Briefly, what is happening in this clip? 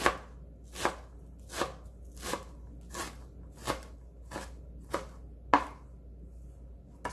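Chef's knife chopping green onions on a plastic cutting board.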